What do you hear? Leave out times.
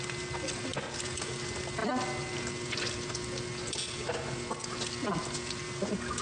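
Pork belly frying in an Edmark SmartPan: fat sizzling with frequent sharp pops and crackles, and metal tongs clicking against the pan as the pieces are turned.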